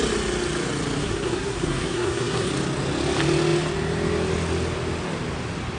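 Street traffic: a motor vehicle's engine running past, its pitch dipping and holding, then rising briefly a little over three seconds in, where it is loudest.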